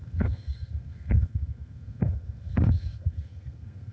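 Four dull thumps, irregularly spaced, over a steady low rumble: handling bumps or taps on a handheld phone's microphone.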